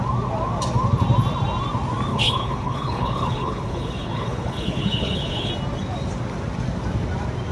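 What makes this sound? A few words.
police siren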